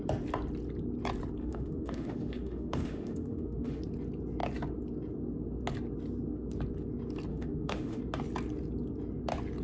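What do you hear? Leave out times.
Diced fruit and agar-agar cubes in cream and condensed milk being stirred with a spatula in a bowl: wet squishing with irregular sharp clicks of the spatula against the bowl.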